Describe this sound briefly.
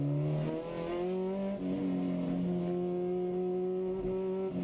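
Honda CRX's non-VTEC B20 2.0-litre four-cylinder engine driven hard on a race lap, heard from inside the cabin: its pitch climbs and falls again and again, with a few sudden drops.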